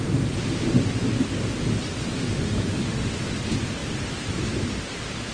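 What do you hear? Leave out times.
Steady rain falling in a thunderstorm.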